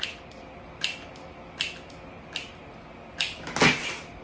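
Light clicks from a mini hot glue gun and seashell being handled during gluing: five sharp clicks about one every three-quarters of a second. About three and a half seconds in comes a louder, brief clatter, the loudest sound in the stretch.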